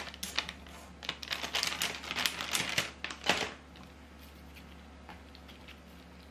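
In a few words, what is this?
plastic packaging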